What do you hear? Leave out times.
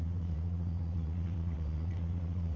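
Steady low hum of an idling engine, one even pitch with no revving.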